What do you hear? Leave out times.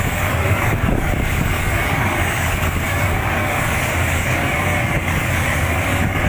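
Twin Mercury outboard engines on a rigid-inflatable rescue boat running steadily at speed, a constant low drone mixed with the rush of wind and water as the hull crosses choppy sea.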